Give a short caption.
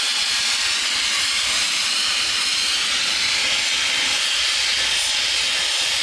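Oxy-fuel torch flame hissing steadily while it heats a flat steel bar clamped in a vise.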